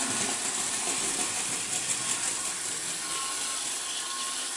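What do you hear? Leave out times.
Märklin H0 model train, an E 44 electric locomotive hauling coaches, running along the layout's track: a steady whirring, rolling noise.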